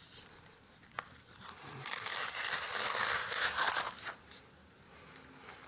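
Tape being peeled off the edges of a painted paper study: a run of quick ripping and crackling strips from about one and a half seconds in, lasting a little over two seconds, with quieter rustling of the tape before and after.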